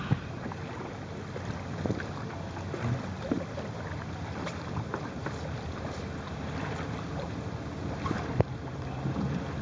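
Wind buffeting the microphone over a steady low rumble on open water, with scattered light knocks and taps, one louder knock near the end.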